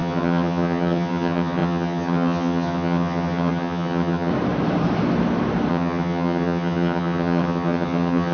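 Steady low hum of a stationary 500 Series Shinkansen train standing at the platform, its onboard equipment running, with station ambience.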